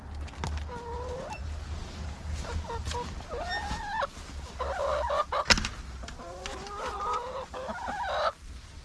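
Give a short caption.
Backyard hens clucking and calling as food is set down among them.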